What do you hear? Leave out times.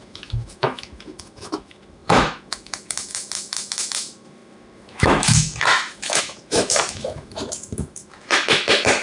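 Kinetic sand being worked out of plastic toy molds.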